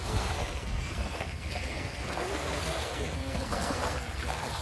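Small waves lapping at the water's edge, with wind rumbling on the microphone.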